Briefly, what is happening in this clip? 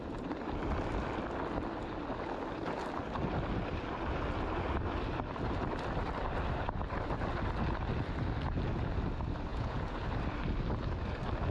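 Onewheel rolling over a desert gravel trail: a steady crunch of the tyre on gravel under a heavy rumble of wind buffeting the action-camera microphone.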